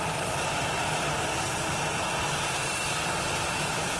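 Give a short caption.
Airbus A321 jet engines running close by as it taxis: a loud, steady rush with a high whine.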